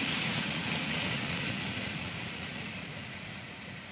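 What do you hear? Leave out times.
The coaches of a Class 47 diesel-hauled passenger train rolling past, a steady rumble of wheels on rail.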